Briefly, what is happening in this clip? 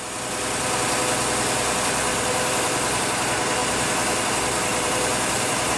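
River taxi boat's engine running steadily under way, with the hiss and rush of the churning wake and choppy water.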